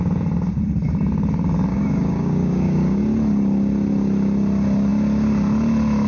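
ATV engine running under throttle, its pitch climbing about one and a half to two and a half seconds in and then holding steady.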